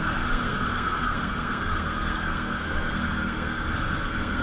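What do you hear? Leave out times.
ATV engine running under throttle.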